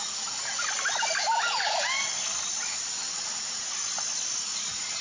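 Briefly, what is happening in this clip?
Outdoor ambience of birds and insects: a steady, evenly pulsing high insect chirp throughout.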